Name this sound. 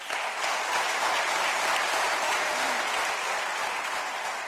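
applause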